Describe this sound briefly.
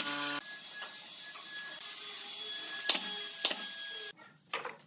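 Pneumatic nail gun driving nails into pine posts: a series of sharp shots at irregular intervals over a steady hiss.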